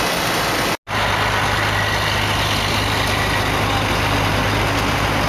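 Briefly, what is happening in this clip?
Emergency vehicles' engines idling, a steady engine rumble with a constant noisy haze.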